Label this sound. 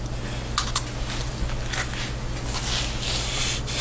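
handling noise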